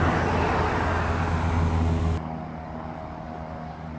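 Propeller airplane's engine drone just after takeoff, steady and loud. It drops suddenly about two and a half seconds in, then carries on more faintly.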